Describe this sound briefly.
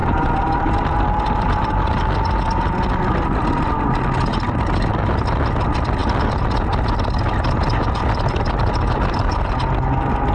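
Racing kart engine running hard, its note climbing in long sweeps several times and dropping back as the kart accelerates out of corners and lifts for the next, with a heavy low rumble of wind and vibration underneath.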